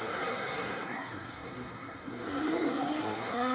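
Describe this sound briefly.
Lada Niva's engine revving hard under load in deep swamp mud.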